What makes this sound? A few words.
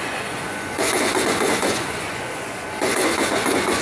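freight train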